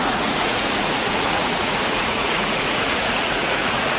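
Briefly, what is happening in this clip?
Shallow wadi water running steadily over the concrete bed and stones under a road bridge.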